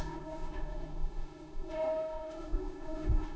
Platz vor Palazzo Salis
Palazzo Salis, Tirano, Italien, Platzgeräusche davor